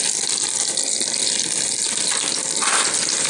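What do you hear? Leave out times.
Koftas deep-frying in hot oil in a karahi: a steady, dense sizzle and crackle of bubbling oil around the frying balls.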